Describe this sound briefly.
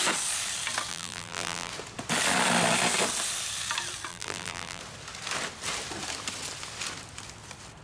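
Hand saw cutting through wood in several short spells of strokes, with pauses between.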